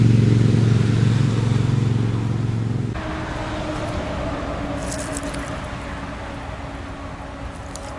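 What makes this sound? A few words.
vehicle engine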